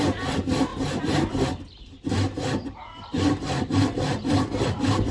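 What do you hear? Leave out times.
Handsaw cutting a wooden board.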